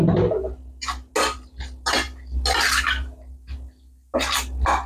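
Metal spoon clinking and scraping against a stainless steel bowl as diced raw chicken is stirred with oil, in irregular strokes.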